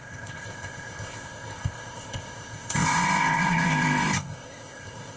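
An electric desoldering gun's vacuum pump buzzes steadily for about a second and a half, starting about three seconds in, sucking molten solder off a capacitor's joint on the circuit board. A faint steady hum lies underneath.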